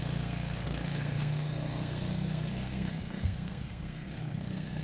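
Quarter midget race car's small single-cylinder engine running as the car laps the oval, its drone wavering in pitch as the throttle changes.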